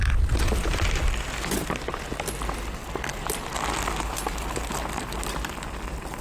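Crinkling of a foil freeze-dried meal pouch, then water pouring from a small camp cooking pot into the pouch, a light trickle with scattered crackles.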